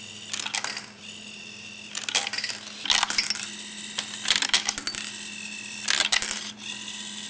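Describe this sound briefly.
Homemade Skittles sorting machine cycling: its servos whir and the candies click and rattle through the turnstile and chute.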